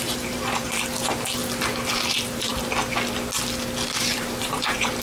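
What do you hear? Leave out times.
A person biting and chewing deep-fried baby back ribs: irregular crisp crunches of the fried coating and chewing sounds, with a faint steady hum underneath.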